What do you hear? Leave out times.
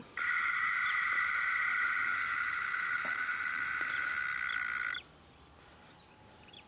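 Abu Cardinal 333 spinning reel buzzing as a hooked fish pulls on the bent rod. It gives two steady, high-pitched buzzes.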